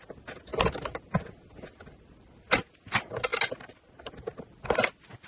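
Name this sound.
cordless drill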